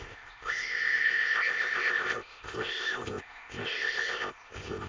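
Fighting stallions calling. One long, loud, high call starts about a second in and holds steady for nearly two seconds, followed by shorter calls about once a second.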